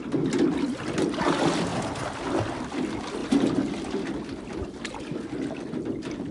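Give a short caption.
Water sloshing and trickling in a metal stock-tank pool as a tiger moves and stands up in it, water running off its fur, in uneven swells with a few short ticks.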